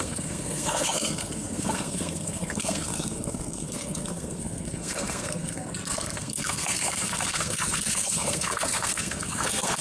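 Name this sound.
water splashing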